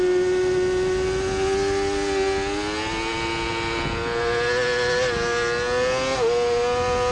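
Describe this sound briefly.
2017 Yamaha YZF-R6's inline-four engine at high revs, heard from on the bike over rushing wind. The pitch rises and falls slowly, with a few brief sharp dips.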